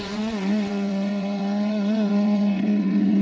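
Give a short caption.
Suzuki Swift rally car's engine revving hard on a tarmac special stage, its note rising and falling over and over with throttle and gear changes.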